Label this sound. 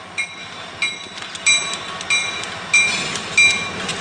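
freight train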